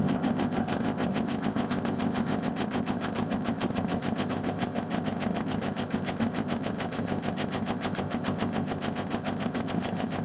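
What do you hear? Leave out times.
Husqvarna Viking Designer Topaz 30 embroidery machine stitching a design into a hooped towel.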